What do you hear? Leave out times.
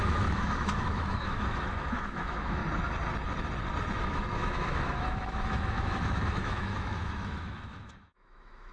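Go-kart engine running hard under the onboard camera, with a rush of wind and track noise, its pitch rising and falling gently with speed through the corners.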